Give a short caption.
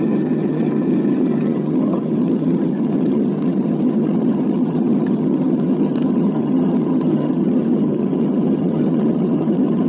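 Cabin noise of an Airbus A320-family airliner in flight, heard from a window seat: a steady, dense rush of engines and airflow with a faint steady tone. Faint passenger voices come and go under it.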